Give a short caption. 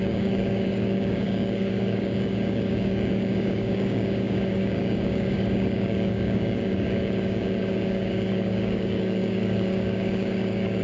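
Engine and propeller of a weight-shift microlight trike droning at a constant pitch in cruising flight, with no change in throttle.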